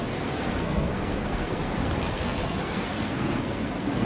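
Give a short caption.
Sea waves washing steadily, an even rushing noise with gentle swells, mixed with some wind.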